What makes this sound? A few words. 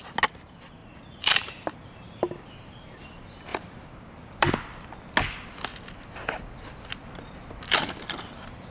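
hatchet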